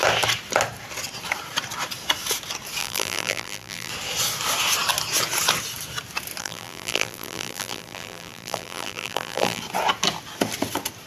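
Cardboard perfume box being handled and opened: scattered soft taps and clicks of the card, with a longer rustling slide in the middle.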